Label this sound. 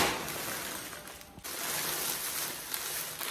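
plastic bag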